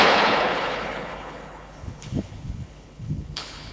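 A sudden swishing noise that fades away over about two seconds, followed by a few soft low thumps.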